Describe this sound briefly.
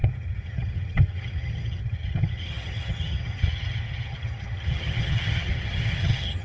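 Skis sliding and scraping over groomed, packed snow during a downhill run, with a steady hiss and many irregular low thumps and knocks as the skis ride over the surface.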